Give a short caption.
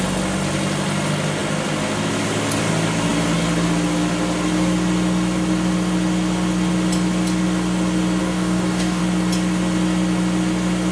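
Generator set engine running at reduced warm-up speed.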